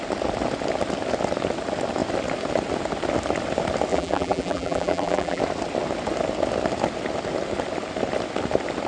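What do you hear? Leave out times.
Steady rain pattering close by, a dense, even crackle with no let-up.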